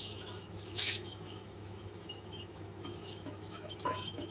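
A spoon clinking and scraping against the metal pot of a pressure cooker while rice is stirred into the boiling liquid: one sharp clink about a second in and several lighter ones near the end, over a low steady hum.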